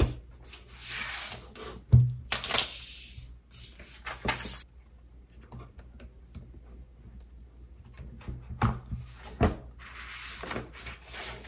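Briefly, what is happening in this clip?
Hands handling the Apple Magic Keyboard and its packaging.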